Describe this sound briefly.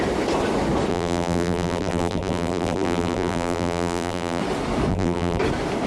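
Electric suburban train running over jointed track and points: a steady rumble with wheels clicking over rail joints.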